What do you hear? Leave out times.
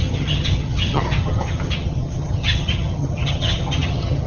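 Birds chirping in quick runs of short calls, over a steady low rumble.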